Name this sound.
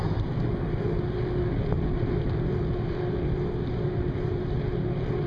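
wind noise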